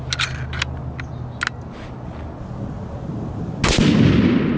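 A few small clicks, then, about three and a half seconds in, a single shot from a Remington 700 ADL bolt-action rifle in .30-06: a sharp crack followed by a rumbling echo that dies away.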